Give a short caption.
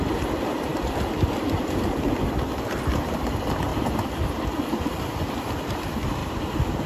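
Steel wheels of a long 7.5-inch gauge live-steam train running over the track, heard from the rear car: a steady rolling noise with occasional clicks from the rails.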